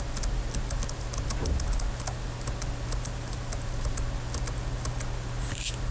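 Computer keyboard and mouse clicking: irregular single keystrokes and clicks, with a louder quick cluster near the end, over a steady low hum.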